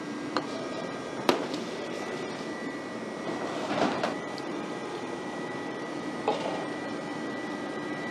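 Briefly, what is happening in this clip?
Busy kitchen noise: a steady hum of running equipment with a high steady tone over it, and scattered clicks and knocks of utensils and cookware.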